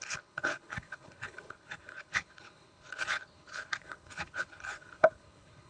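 Wooden pestle crushing and grinding chillies, tomatoes and shrimp paste in a flat cobek mortar to make sambal: irregular crunching and scraping strokes, with a sharp click about five seconds in and a dull thump near the end.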